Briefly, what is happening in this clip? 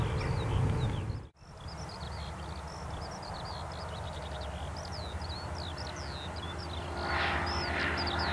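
Jet engine noise from a Bombardier CRJ regional jet's two rear-mounted turbofans as it climbs away after takeoff, loud and slowly easing off.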